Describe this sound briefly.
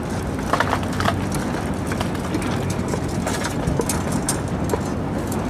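Sparse sharp knocks and clicks of objects being handled and struck by the noise-orchestra performers, over a steady low rumble.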